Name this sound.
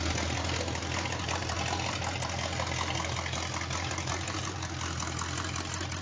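car engine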